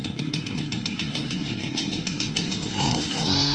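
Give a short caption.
Two-stroke gas ice auger engine running.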